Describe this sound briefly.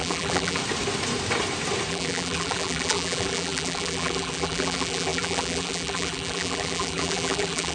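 Hail and rain coming down steadily in a dense, even noise, with sharp ticks of individual hailstones striking.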